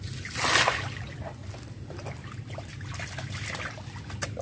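Water splashing and dribbling as hands work a plastic bag in the river at the bank: one loud splash about half a second in, then a run of small splashes, drips and crinkles.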